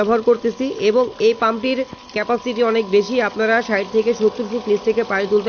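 A man speaking over the steady high whine of a 175-watt 12 V DC booster pump running as it pumps water.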